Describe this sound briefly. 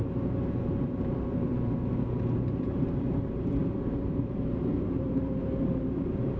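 Cat D5K2 crawler dozer's diesel engine running steadily.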